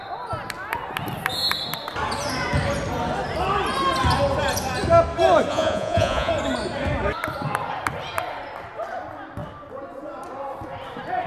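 Gym sounds of a basketball game in play: the ball bouncing on the hardwood court, with short squeaking glides and the voices of players and spectators carrying through the hall.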